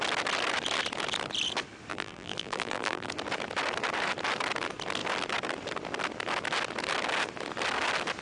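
Wind buffeting the microphone of a bicycle's handlebar camera while riding at speed: a loud, steady rushing noise that eases off briefly about two seconds in.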